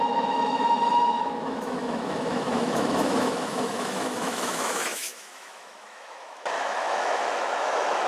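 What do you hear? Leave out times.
GWR Castle class four-cylinder 4-6-0 steam locomotive 5043 Earl of Mount Edgcumbe running through a station at speed.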